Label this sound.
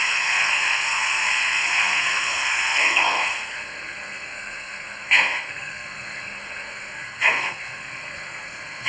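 model locomotive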